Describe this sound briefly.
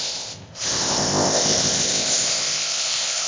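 Compressed-air paint spray gun hissing as it lays a light coat of epoxy primer.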